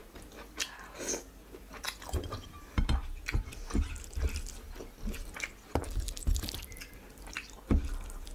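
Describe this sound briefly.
Close-miked wet eating sounds: fingers squishing and mixing rice with curry gravy on a plate, and chewing, heard as many irregular sharp clicks and squelches.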